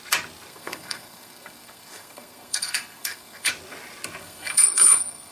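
Light metallic clicks as a pin spanner turns out a small threaded metal cap, then near the end the cap drops and bounces on the floor in a quick clatter of clicks with a high ringing.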